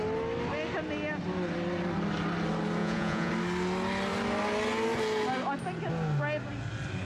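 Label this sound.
race car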